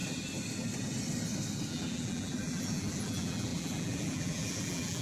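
Empty freight cars of a Norfolk Southern train rolling steadily past, their wheels rumbling on the rails with a high hiss above.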